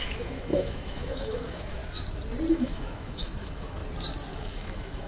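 A small bird chirping over and over, short high chirps about two a second, each dipping slightly in pitch. Under it, water from a watering can soaks softly into a cloth over sand.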